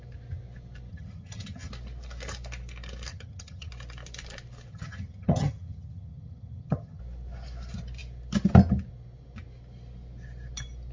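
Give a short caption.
Knife and hand handling on a plastic cutting board: scattered clicks and light rustling.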